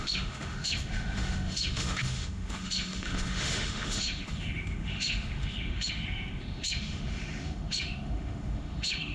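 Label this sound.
robin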